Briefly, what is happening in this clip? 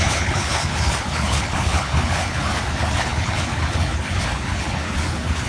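Freight cars of a passing train (covered hoppers.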